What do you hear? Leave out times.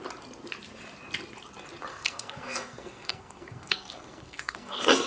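Close-miked eating sounds of people eating dhido and chicken curry by hand: wet chewing and sticky mouth clicks.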